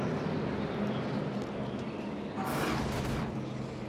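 Stock car V8 engine noise, low and steady, as the race runs slowly under caution, with a brief louder rush of noise about three seconds in.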